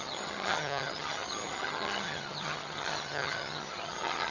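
XK K130 RC helicopter in flight, fitted with a 3D-printed main gear: its motor and rotor whine glides up and down in pitch several times.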